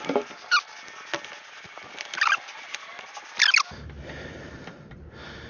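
Outdoor ambience with three short, high squeaky chirps, typical of a small bird calling. About four seconds in the sound changes abruptly to a low hum and soft rustling as a solar panel's cables are handled.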